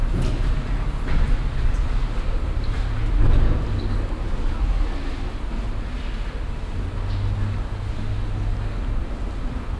unna, main station, under the tracks in a gangway
at the main station on midday - the emptyness of the gangway underneath the tracks, a train passing by, some schoolgirls parloring
soundmap nrw - social ambiences and topographic field recordings
Nordrhein-Westfalen, Deutschland, European Union